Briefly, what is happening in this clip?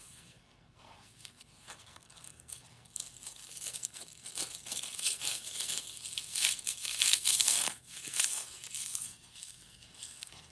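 Dry floral foam crushed and crumbled between fingers, a crisp crackly crunching.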